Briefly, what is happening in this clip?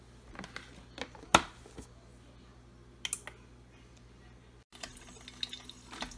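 A few clicks and knocks as a Black & Decker drip coffee maker is handled.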